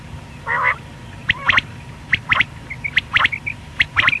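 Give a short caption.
Common quail calling.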